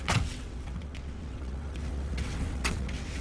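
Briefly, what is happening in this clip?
Tarot cards being drawn from a deck and laid down on a cloth-covered table, making irregular light clicks and taps.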